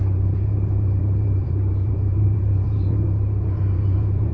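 Steady low electrical hum with a faint background hiss.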